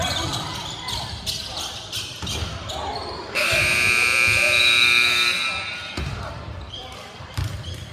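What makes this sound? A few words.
buzzer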